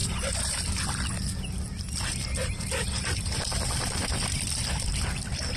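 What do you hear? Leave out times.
Huskies moving about and splashing in shallow lake water.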